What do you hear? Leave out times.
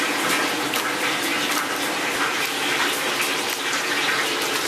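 Commercial kitchen cooking noise: a steady rush like running water, with scattered sharp knocks and scrapes of utensils on cookware.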